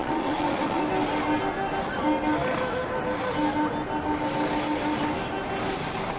COUCOU LES NAUFRAGES ! La vielle roue et le marteaux - La vielle roue et le marteaux
…Vagabondage.. errance... quelques fois blackboulés..souvent marginaux... sois disant dingues ! Human Alarm... "chevaux de génies" et autres Chevaliers à la joyeuse figure…
observed with : ++>